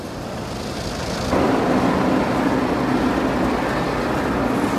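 Automatic car wash working over the car, heard from inside the cabin: a steady rushing wash noise that builds and then jumps louder about one and a half seconds in.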